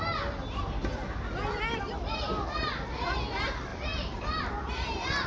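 Many young children talking and calling out at once, high-pitched overlapping voices.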